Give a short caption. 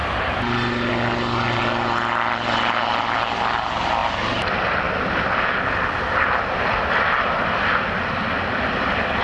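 Westland Sea King helicopters running close by: steady turbine and rotor noise from hovering and ground-running aircraft.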